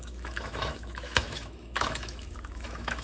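Hands squishing raw chicken pieces through a yogurt marinade in a plastic bowl: irregular wet squelching and slapping, with one sharper slap about a second in.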